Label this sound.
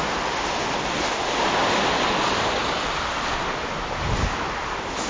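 waves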